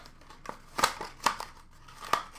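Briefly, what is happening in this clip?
Trading-card packaging being handled and opened: a run of sharp clicks, rustling and tearing of plastic wrap and cardboard.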